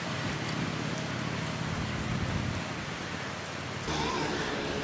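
Steady outdoor background noise with a faint low hum, growing a little louder about three and a half seconds in.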